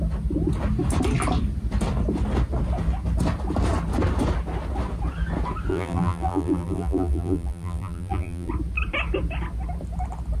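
Two guinea pigs squabbling for dominance: a string of short squeaks and calls, with bursts of sharp teeth-chattering clicks about one and a half and three and a half seconds in, and a run of higher squeals near the end.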